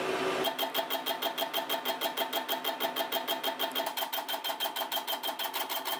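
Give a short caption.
A ring cutter on a milling machine cutting a stainless steel ball as it turns in a spindle.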